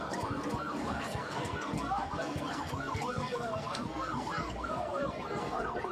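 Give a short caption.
Ambulance siren sounding a yelp.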